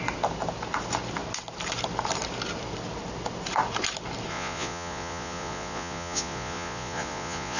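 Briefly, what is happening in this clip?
Irregular small clicks and taps of a precision screwdriver and tiny screws on an iPhone 5's metal housing as screws are taken out and the phone is handled.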